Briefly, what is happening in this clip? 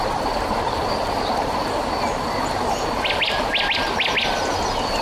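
A wren calling in five short bursts of rapid, repeated chattering notes. They sound over the steady rush of flowing river water, with a faint steady high whine behind them.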